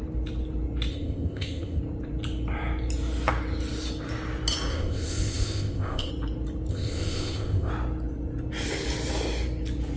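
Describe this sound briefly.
Someone eating ramyeon noodles: irregular clicks and clinks of utensils against the bowl, with short noisy slurps and breaths between, over a steady low hum.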